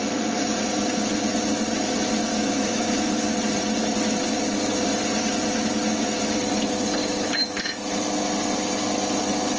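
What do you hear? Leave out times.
FDB Maschinen Turner 250x550 benchtop metal lathe running steadily under power, with an even whine from its motor and gearing. Its cutter is turning away the crimped end of a steel chuck key's sleeve.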